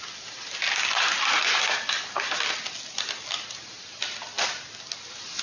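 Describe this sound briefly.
Sketchbook page being turned by hand.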